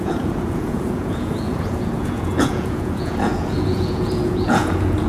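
Japanese macaques giving a few short, sharp calls, the loudest near the end, over a steady background hum.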